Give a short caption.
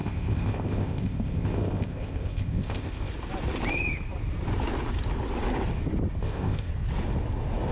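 Mountain bike being ridden down a rough downhill track: wind buffeting the microphone over a steady rumble of tyres on dirt and the rattle and knock of the bike over bumps, with about five short high squeals spread through it.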